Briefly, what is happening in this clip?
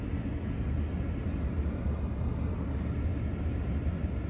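Car cabin noise while driving on snow-covered roads: a steady low rumble of engine and tyres.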